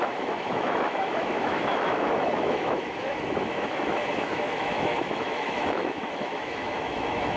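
Passenger train running on the rails, heard from aboard the train as a steady noise without a clear beat.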